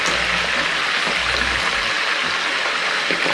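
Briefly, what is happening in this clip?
Pieces of previously frozen mackerel frying in plenty of olive oil: a steady sizzle with only a few scattered pops. Frozen fish spatters less than fresh.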